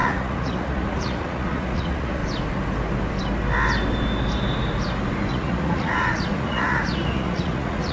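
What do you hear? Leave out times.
House sparrows chirping: many short, high, quickly falling chirps throughout.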